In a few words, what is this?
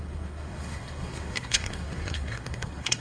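screwdriver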